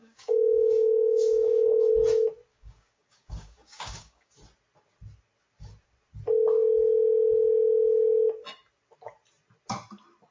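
North American ringback tone of an outgoing phone call playing through a smartphone's speaker: two steady two-second rings four seconds apart, the line still ringing unanswered. A few soft knocks and clicks fall between the rings.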